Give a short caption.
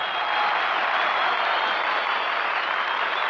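Theatre audience applauding steadily after a hot-jazz band finishes a number, heard on an old live concert recording with no high treble.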